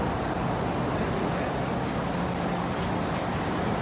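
Steady outdoor street ambience: an even hum of distant traffic with a faint low drone running through it.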